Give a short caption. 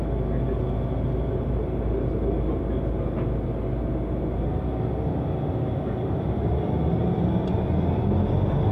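Solaris Urbino 12 city bus engine running at idle.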